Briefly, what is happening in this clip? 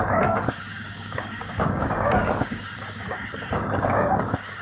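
Automatic carton packing machine running.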